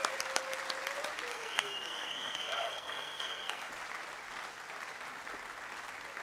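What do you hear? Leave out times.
Audience applause after a band member's introduction, thinning and dying down gradually.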